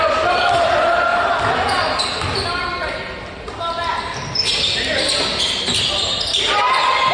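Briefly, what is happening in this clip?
Spectators talking close by, over a basketball bouncing on a hardwood gym floor during play, all with the echo of a large gym.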